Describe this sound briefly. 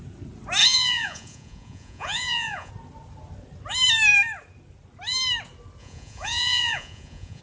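Kitten meowing over and over.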